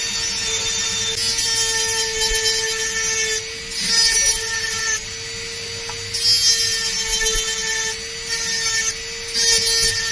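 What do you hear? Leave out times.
Jeweller's rotary handpiece with a small burr running with a steady whine. A scratchy grinding sound comes and goes as the burr is pressed against the edges of a brass bracelet link.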